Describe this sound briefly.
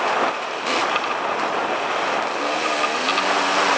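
Dirt bike engine accelerating and shifting through the gears, its pitch rising, dropping and rising again several times, under heavy wind and tyre noise.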